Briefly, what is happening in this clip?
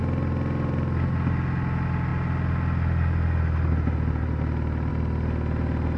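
BMW R1100R's air/oil-cooled flat-twin boxer engine running steadily under way, picked up by a microphone under the seat.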